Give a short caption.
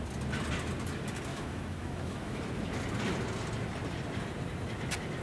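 Empty intermodal well cars of a Norfolk Southern freight train rolling past.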